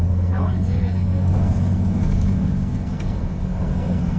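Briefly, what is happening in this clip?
Engine and road noise inside a moving city bus: a steady low rumble that swells and eases several times as the bus speeds up and slows, with a faint rising whine at times.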